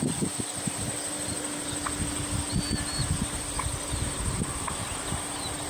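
Steady high-pitched insect chirring in summer grass, with irregular low rumbles and thumps underneath and a few faint short chirps.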